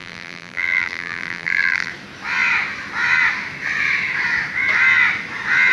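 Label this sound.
crow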